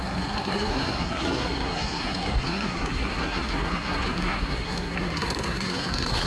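Steady low rumble of wind buffeting the microphone, with faint outdoor background noise.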